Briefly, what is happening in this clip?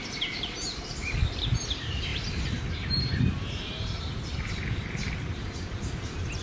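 Small birds chirping and calling in many short, scattered notes, over a background of intermittent low rumbling noise.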